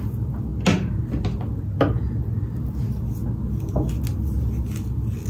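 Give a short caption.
Hair being sectioned and clipped by hand, with a few sharp clicks of a claw clip and comb.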